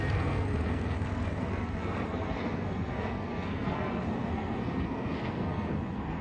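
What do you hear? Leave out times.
Twin-engine jet airliner climbing out at takeoff thrust.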